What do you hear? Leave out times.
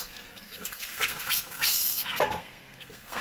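Food being stirred in a pot or pan on the stove, a steady liquid sizzle broken by small clicks of a spoon.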